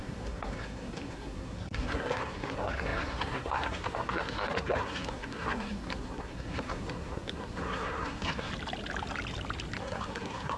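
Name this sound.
footsteps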